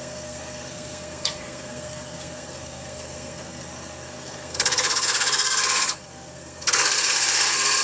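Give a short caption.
Axminster AT1628VS wood lathe running with a steady hum.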